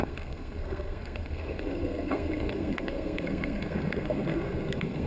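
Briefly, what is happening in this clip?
Muffled underwater ambience picked up through a waterproof camera housing: a low wash of water with scattered sharp clicks.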